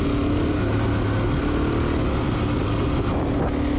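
Motorcycle engine running at a steady cruising speed, a steady hum with wind rushing over the microphone.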